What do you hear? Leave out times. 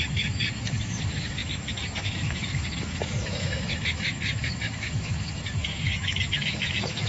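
Open-field ambience.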